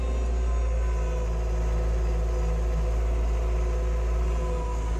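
Caterpillar 246 skid steer's diesel engine running steadily as the machine drives, heard from inside the cab: a loud low drone with a thin steady whine above it.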